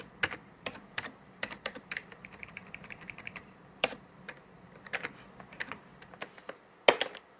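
Computer keyboard being typed on: irregular key clicks with a quick run of light taps in the middle, and one louder click near the end.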